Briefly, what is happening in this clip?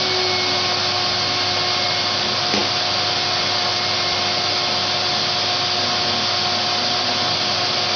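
Household vacuum cleaner running steadily through its hose, a constant whine over a hiss.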